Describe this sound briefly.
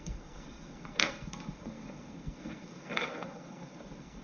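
Small plastic pump valves and their rubber seals handled by hand and set on a wooden table as the O-rings are stripped off a Dosatron D9's top valves.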